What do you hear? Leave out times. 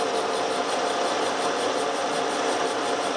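Metal lathe running with its spindle turning a gear blank on a mandrel: a steady mechanical hum with several held tones.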